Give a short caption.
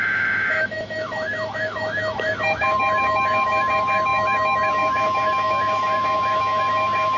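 Weather radio receivers alerting to a NOAA Weather Radio Required Weekly Test.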